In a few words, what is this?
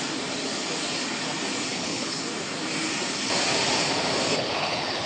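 jet engine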